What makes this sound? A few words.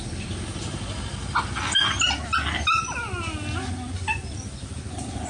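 dog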